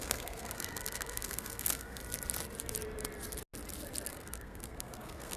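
Outdoor ambience of indistinct distant voices, with crackling and rustling from clothing rubbing against the phone's microphone. The audio cuts out for an instant a little past halfway.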